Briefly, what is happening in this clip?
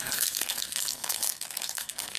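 A shiny foil wrapper of a 2011 Panini Contenders football card pack crinkling and tearing as it is pulled open by hand.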